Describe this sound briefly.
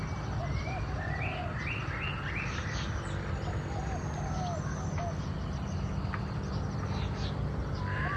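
Birds calling outdoors.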